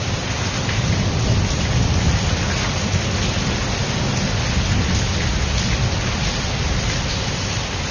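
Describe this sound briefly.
Heavy rain pouring steadily onto a wet concrete patio and garden leaves, a dense hiss of drops.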